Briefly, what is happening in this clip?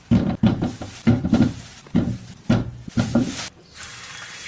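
Water from a kitchen tap running steadily into a pan in a steel sink while potatoes are rubbed clean by hand.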